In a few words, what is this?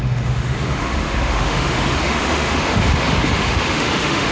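traffic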